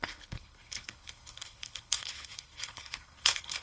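Small plastic zip-top bag of diamond-painting drills crinkling as it is handled and opened, with scattered light clicks; the sharpest click comes about three and a half seconds in.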